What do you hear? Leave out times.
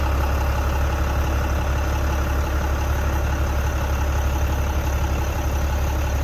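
A steady low engine hum, as of a vehicle idling.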